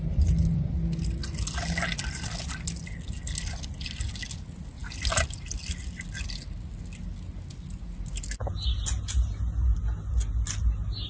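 Water trickling and dripping into a plastic pool skimmer as the rising pool water first spills over its lip in small streams, with irregular small splashes. About three-quarters of the way through it cuts to a steadier outdoor background with a few short high chirps.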